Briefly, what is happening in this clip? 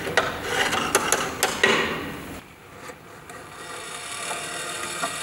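Thin brass rod scraping in a slot in the base of a polymer-clay sculpture, with about seven sharp clicks.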